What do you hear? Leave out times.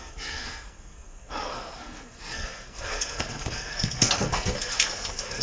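Footsteps and scuffs of someone making their way through a rocky mine tunnel, with irregular knocks and clinks and the person's heavy breathing.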